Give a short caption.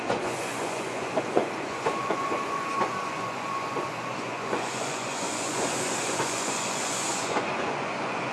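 High Speed Train (InterCity 125) coach rolling slowly into a terminus platform.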